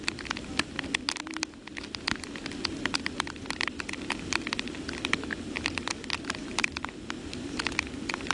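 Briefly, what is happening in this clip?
Heavy rain falling, with close raindrops striking near the microphone as many irregular sharp taps over a steady rushing hiss.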